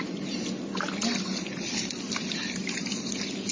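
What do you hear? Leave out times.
Eels squirming in a pot of muddy water: soft wet sloshing with scattered small clicks and splashes.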